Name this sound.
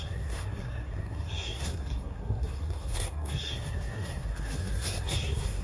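bird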